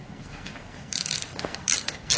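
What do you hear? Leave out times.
Screwdriver working at a screw in the metal arm of a Bernina 217 industrial sewing machine: a run of sharp metal-on-metal scrapes and clicks.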